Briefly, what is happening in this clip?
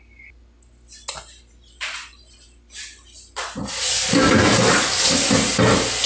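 Kitchen tap running into a stainless-steel sink while pans and dishes are washed, with repeated clatter and knocks of metal pans against the sink.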